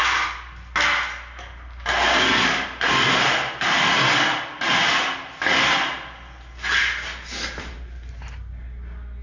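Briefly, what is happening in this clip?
Scraping strokes of a tool over sand-cement mortar.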